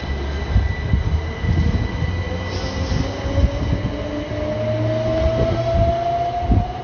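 Class 357 Electrostar electric multiple unit pulling away from the station, its traction motors whining up steadily in pitch as it gathers speed, over a low rumble and knocking of the wheels on the rails.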